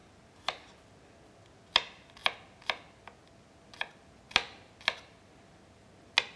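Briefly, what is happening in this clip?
Kitchen knife chopping garlic on a cutting board: about a dozen sharp knocks at an unhurried, uneven pace.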